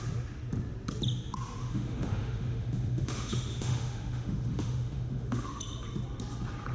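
Pickleball rally: a string of sharp pops from paddles hitting a plastic ball and the ball bouncing on the court, with sneakers squeaking on the hardwood floor. It carries in a large hall over a steady low hum and the sound of play on other courts.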